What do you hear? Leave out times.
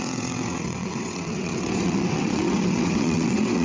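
Quarter midget race cars' small single-cylinder Briggs & Stratton Animal four-stroke engines running at racing speed around a small dirt oval.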